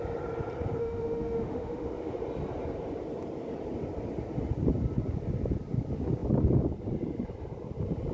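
Freight train of tank wagons behind an electric locomotive rolling past, a steady rumble of wheels on rail with a faint whine early on and louder wheel clatter about halfway through.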